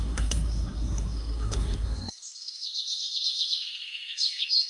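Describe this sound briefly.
Songbirds singing in repeated phrases of rapid high chirps.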